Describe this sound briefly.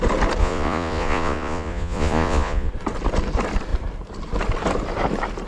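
Mountain bike running down a rough dirt trail: tyres over roots and stones and the bike rattling and clattering in quick, irregular knocks, over a steady low rumble of wind on the microphone.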